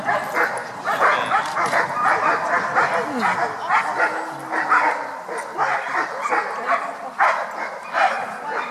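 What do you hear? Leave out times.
Dogs barking, yipping and whining, almost without pause.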